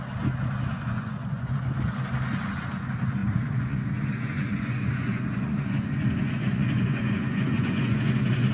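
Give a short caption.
A tracked M270 multiple rocket launcher driving, its diesel engine running with a steady drone under the noise of its tracks.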